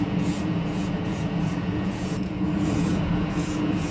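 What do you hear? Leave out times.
Aerosol spray-paint can hissing steadily as it sprays in continuous passes.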